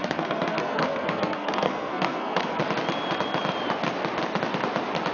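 Fireworks grand finale: aerial shells bursting in a dense, continuous barrage of pops and crackle, too fast to count. A brief high whistle rises over it about three seconds in.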